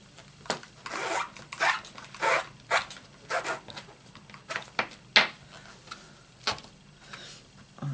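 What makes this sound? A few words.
rubbing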